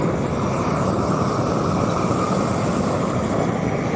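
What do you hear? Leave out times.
Machinery working an asphalt speed bump down, running loud and steady without a break.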